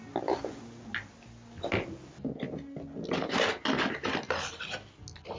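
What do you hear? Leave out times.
Cardboard packaging being handled: a few light knocks and taps.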